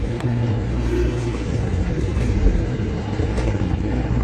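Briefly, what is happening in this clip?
Steady low rumble of a moving Amtrak passenger train, heard from inside the coach.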